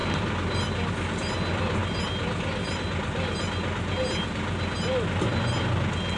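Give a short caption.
Truck diesel engine running at low speed, heard from inside the cab.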